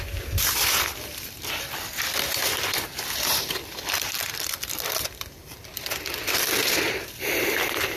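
Dry, dead corn leaves and stalks rustling and crackling in irregular bursts as someone pushes through them.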